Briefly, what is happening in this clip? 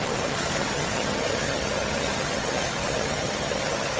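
Inside a C-130 Hercules cargo hold in flight with the rear ramp open: steady rushing wind over the drone of its four turboprop engines, with a few faint steady tones.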